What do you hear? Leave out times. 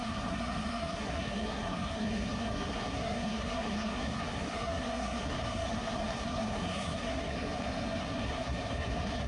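Steady machine hum from a variable-frequency drive cabinet, with several high whining tones over a low rumble.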